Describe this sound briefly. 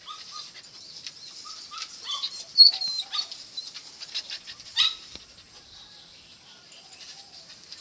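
Dog barking and yipping in short, sharp calls scattered through.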